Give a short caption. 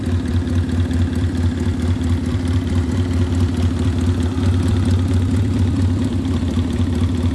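1939 Triumph T100 Tiger 100's 500cc parallel-twin engine idling steadily, with an even, rapid exhaust beat.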